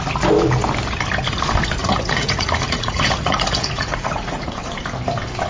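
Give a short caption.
Aqua regia solution being poured slowly into a cement-bag paper filter and trickling through, a steady liquid pouring and trickling.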